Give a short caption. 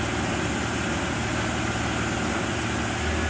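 Genie S-85 telescopic boom lift's engine running steadily.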